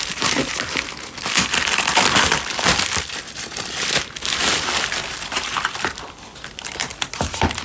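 Plastic bubble-wrap mailer crinkling and rustling as it is handled and pulled open by hand, with a run of louder crackles about one and a half to two and a half seconds in, then lighter, sparser rustling.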